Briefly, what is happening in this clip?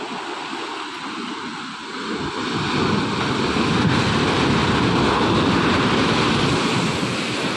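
Ocean waves breaking and washing up a sandy beach.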